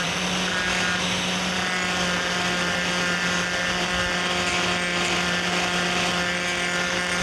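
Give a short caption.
Angle grinder with an abrasive disc grinding rust off a steel knife blade: a steady motor whine with a pulsing scrape as the disc works the metal.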